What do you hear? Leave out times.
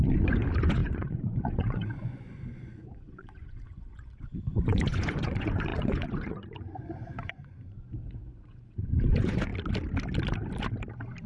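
Scuba regulator breathing heard underwater.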